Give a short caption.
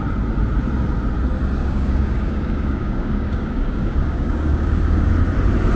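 Road traffic: cars and other motor vehicles running along the road.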